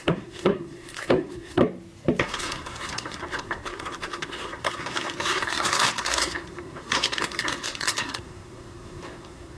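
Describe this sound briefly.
Kitchen handling sounds.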